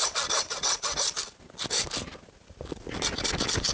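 Hand bone saw cutting through a beef chuck bone in back-and-forth rasping strokes, about three a second, with a short pause midway before the sawing resumes more densely.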